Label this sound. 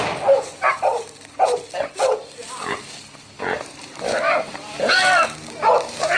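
wild boar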